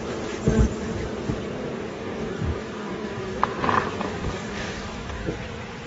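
Honey bees buzzing faintly and steadily around mating nucs, with a short thump a little under a second in.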